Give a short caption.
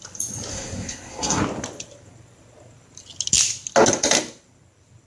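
Short clicks, taps and rustles of plastic Beyblade tops and parts being handled close to the microphone. They come in several separate bursts.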